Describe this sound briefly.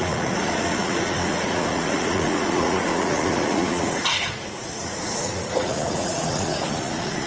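Semyx Optima 420 5-axis waterjet cutting metal plate: the high-pressure water jet hisses loudly and steadily, with a low, regular pulsing underneath.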